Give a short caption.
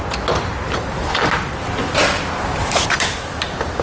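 A string of sharp plastic clicks and snaps, about seven, irregularly spaced, from hands working loose plastic trim and clips under a car's front end.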